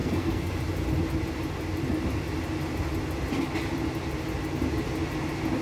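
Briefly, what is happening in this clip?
Diesel express train running at close to 100 km/h, heard from inside the driver's cab: a steady engine drone with wheel-on-rail rumble and rushing wind.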